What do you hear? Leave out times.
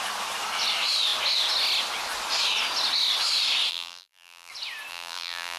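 Many small birds chirping in short, irregular calls over a steady outdoor hiss.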